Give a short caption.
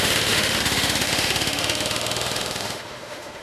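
A go-kart's small single-cylinder gasoline engine running steadily as the kart drives away.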